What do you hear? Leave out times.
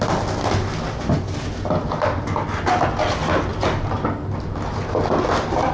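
A cardboard trading-card box being opened and the packs inside handled.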